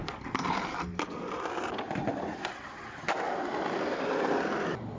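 Skateboard wheels rolling on concrete, with sharp clacks of boards popping and landing, and the grinding scrape of trucks along metal rails; the loudest clack comes about three seconds in.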